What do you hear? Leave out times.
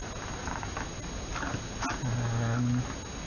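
Cardboard packaging being handled and torn open along a perforated line: scattered small rustles and clicks.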